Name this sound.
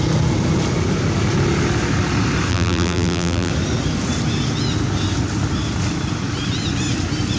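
engine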